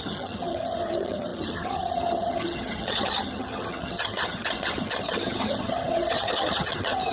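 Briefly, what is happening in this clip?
Camera shutters clicking in quick bursts.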